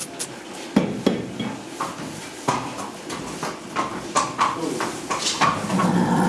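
A trotting horse moving about in its stable stall: scattered, irregular knocks and clicks, busier and louder near the end.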